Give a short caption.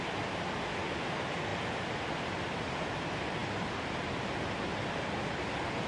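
Steady, even rush of ocean surf, with no single wave crash standing out.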